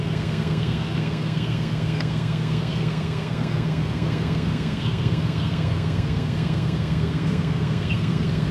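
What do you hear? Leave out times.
A steady low drone of a running motor.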